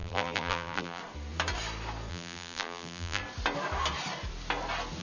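A flat metal bench scraper scraping and chopping fried rice on a steel flat-top griddle, in irregular sharp strokes over a frying sizzle.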